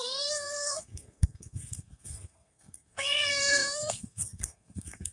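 Red fox giving two high, slightly wavering whines, each about a second long, one near the start and one about three seconds in.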